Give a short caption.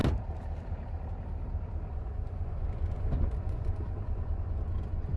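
Diesel engine of a Tata Novus concrete mixer truck idling steadily, with a low even hum.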